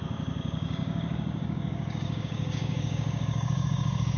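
Troy-Bilt 13039 garden tractor's engine running steadily, with an even, rapid firing pulse; it grows a little louder about halfway through.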